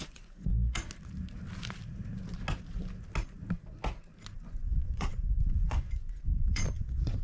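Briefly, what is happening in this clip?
Hatchet chopping at wood.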